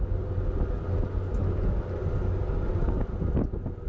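Boat motor running steadily under way, a low drone, with wind buffeting the microphone.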